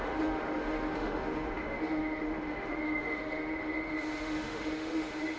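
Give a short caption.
Electroacoustic sound score.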